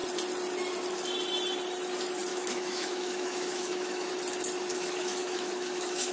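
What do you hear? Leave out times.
A steady motor hum with an even hiss under it and a few faint clicks.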